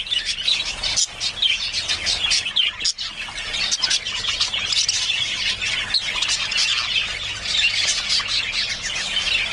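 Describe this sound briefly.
Budgerigar chattering and warbling without a break, a busy stream of chirps, squeaks and harsher squawks.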